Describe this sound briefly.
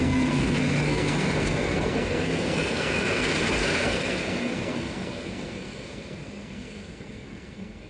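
EN57AL electric multiple unit pulling out of the station past the platform.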